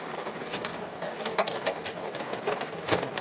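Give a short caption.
Hail and heavy rain drumming on a car's roof and windshield, heard from inside the cabin: a steady loud hiss of rain with many sharp clicks of hailstones striking.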